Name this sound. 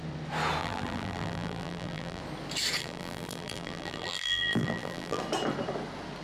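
weight plates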